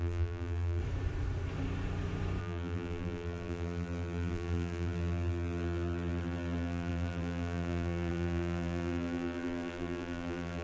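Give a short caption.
BMW saloon race car's engine heard from inside the cockpit, pulling hard with its pitch climbing through the revs.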